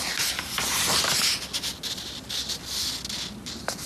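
A paper page of a picture book being turned by hand: soft rustling and rubbing of the paper, with a few sharp clicks as it is handled.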